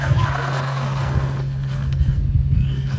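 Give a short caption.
Electric motor and drivetrain of a Losi Promoto RC motorcycle whining as it accelerates.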